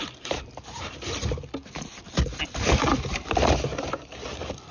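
Irregular clicks, knocks and scrapes of cordless power tools, batteries and their plastic packaging being handled, loudest from about two and a half to four seconds in.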